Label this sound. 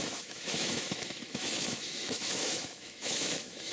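footsteps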